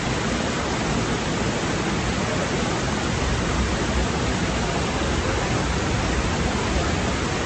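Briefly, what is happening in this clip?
Rocky stream rushing over boulders and small cascades, a steady, even rush of water that does not change.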